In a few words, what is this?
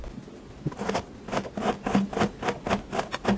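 kinetic sand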